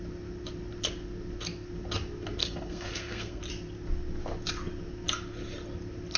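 A person chewing a mouthful of food: irregular wet clicks and small crunches, with a steady low hum underneath.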